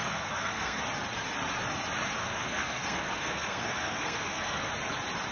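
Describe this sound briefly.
Heavy rain mixed with hail pouring down steadily in a thunderstorm, a dense, even hiss with no let-up.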